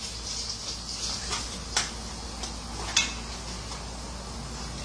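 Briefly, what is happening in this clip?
Beef sizzling as it fries in a large metal pot, with a spoon stirring it and knocking and scraping against the pot in frequent sharp clinks.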